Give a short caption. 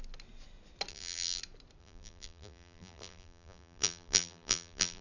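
Ratchet clicking as it swings on a Bolt Biter extraction socket gripping a stripped, rounded bolt, working it loose.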